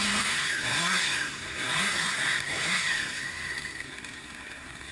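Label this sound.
chainsaw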